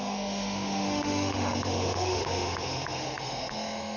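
A small fixed-wing UAV's motor and propeller drone overhead in a fly-by, growing louder toward the middle, then fading as the pitch drops slightly. Through the middle come about ten sharp clicks in a row, three or four a second.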